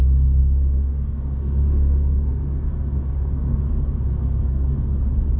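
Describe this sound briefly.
Mini Cooper S 2.0-litre turbocharged four-cylinder engine cruising at steady speed, heard from inside the cabin, its low hum drifting gently up and down with the throttle over the hiss of tyres on a wet road.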